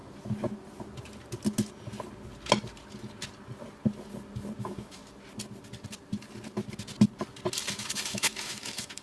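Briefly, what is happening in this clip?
Wooden rolling pin rolling out soft cookie dough on parchment paper, with scattered light clicks and knocks.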